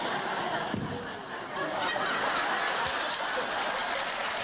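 Studio audience laughing, with clapping rising about one and a half seconds in.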